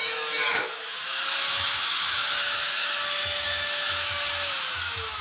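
Electric angle grinder cutting a metal rectangular tube, its motor whining steadily. About half a second in there is a sharp knock, after which the whine runs slightly higher. Near the end the whine falls steadily as the grinder is switched off and spins down.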